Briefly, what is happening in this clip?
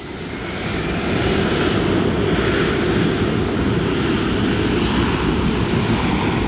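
Airbus A340-300's four CFM56 turbofan jet engines under taxi thrust.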